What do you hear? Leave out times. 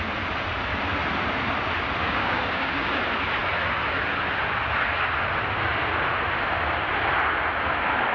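Boeing 737-800 airliner's CFM56 turbofan engines on landing, with a thin whine slowly falling in pitch as it touches down.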